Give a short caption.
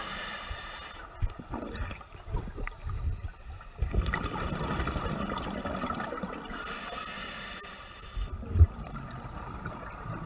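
Scuba regulator breathing heard underwater.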